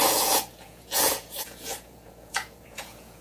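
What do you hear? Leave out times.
A person slurping cup noodles, sucking up noodles and broth from the paper cup in a dozen or so short, irregular slurps, with sniffs from a runny nose mixed in.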